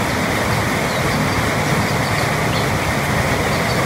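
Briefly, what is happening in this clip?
Steady rush of a small waterfall pouring into a rock pool, with a few faint high chirps.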